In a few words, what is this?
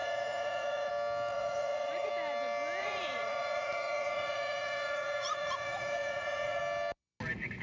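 warning siren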